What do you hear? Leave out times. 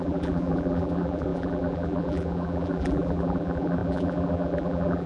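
Car driving, heard from inside the cabin: a steady rumble of engine and road noise, with a few faint clicks here and there.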